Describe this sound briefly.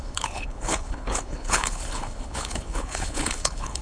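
Close-miked chewing and biting of seasoned silkworm pupae: a dense run of small crunches and wet mouth clicks, spoon-fed mouthful after mouthful.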